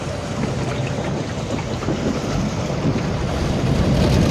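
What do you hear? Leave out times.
A vehicle driving through deep floodwater: the low, steady rumble of its engine mixed with water sloshing and splashing around the wheels.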